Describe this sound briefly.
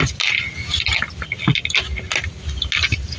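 Hands pressing and kneading a crumbly biscuit-crumb dough on a plastic plate: irregular soft squishes with scattered light clicks, as the dry crumbs are pressed firmly together to bind them.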